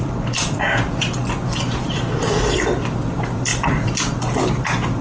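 Close-up eating sounds of a person taking spoonfuls of pork-bone soup: scattered soft mouth smacks and clicks of chewing and sipping.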